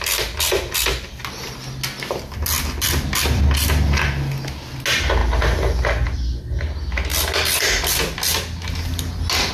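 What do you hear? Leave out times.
Irregular clicking and clinking of hand tools and plastic and metal parts being handled in a car's engine bay.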